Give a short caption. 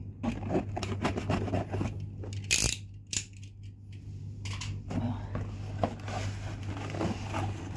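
Cardboard box being opened and handled by hand: flaps rustling and scraping, with irregular sharp clicks and knocks.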